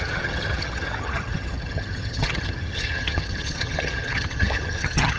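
River water sloshing and splashing around a camera riding at the water's surface, with a swimmer's arm strokes. A sharper, louder splash about four and a half seconds in.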